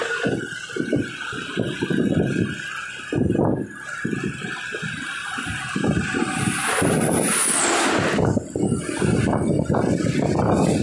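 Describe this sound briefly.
Car driving on a road.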